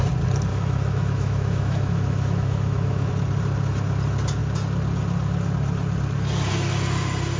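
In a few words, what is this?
harvester engine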